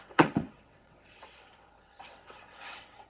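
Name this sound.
objects handled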